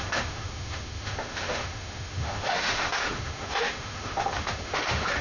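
A scattered series of short knocks and clicks, about seven in all, like handling noise.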